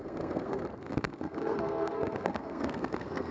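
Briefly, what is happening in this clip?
Road noise and rattling picked up by a camera mounted on a moving bicycle: a steady rumble and hiss full of small clicks and knocks from the bike and mount over the pavement.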